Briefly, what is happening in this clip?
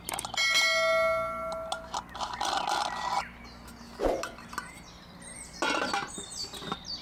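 Clicks, taps and knocks of the Omnia stovetop oven's metal lid and aluminium pan being handled as the knob is fitted and the lid is set onto the pan.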